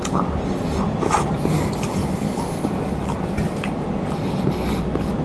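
Soft chewing of poutine fries with a few light clicks of a fork on a plate, the sharpest about one and a half seconds in.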